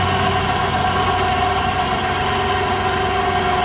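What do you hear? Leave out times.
Electric ATV winch motor running steadily, slowly reeling its cable with a steady geared whine.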